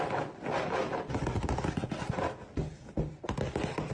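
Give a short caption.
A run of close-up handling sounds from packing: a cardboard cereal box handled, a plastic pump bottle's cap worked, and dry cereal pieces clinking as they pour into a glass jar. Dense clicks, rustles and clinks come in short clips with abrupt cuts between them.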